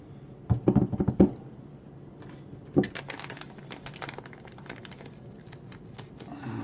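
Small clear plastic bag of heat-shrink tubing crinkling as it is handled and opened. A few sharp knocks on the workbench come about half a second in.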